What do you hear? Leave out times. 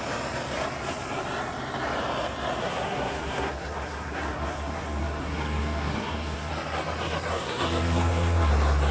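Handheld butane cartridge torch hissing steadily as its flame heats the heat-shrink sleeves on the cable entry ports of a fibre-optic splice closure.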